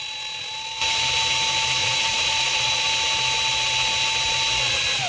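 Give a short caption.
Cordless drill driving a tiny 3/64-inch bit into a transmission pump body. It runs in spurts.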